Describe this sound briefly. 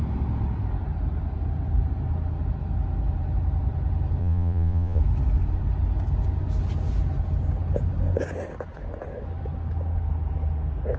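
Steady low rumble of road and engine noise inside a moving pickup truck's cab.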